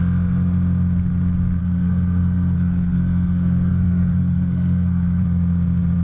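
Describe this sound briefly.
Ducati Monster's L-twin engine running steadily under way, recorded close up on the motorcycle.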